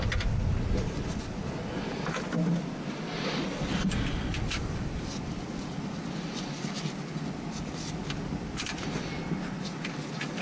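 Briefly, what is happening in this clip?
Handling noise from an aftermarket intake tube and bracket being fitted into a truck's engine bay: scattered knocks, clicks and plastic rustling.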